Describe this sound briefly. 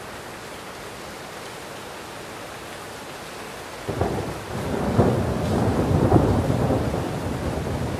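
Steady heavy rain.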